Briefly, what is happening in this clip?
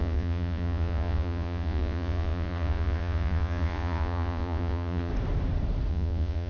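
Steady low rumble of wind and road noise on a camera being ridden through streets.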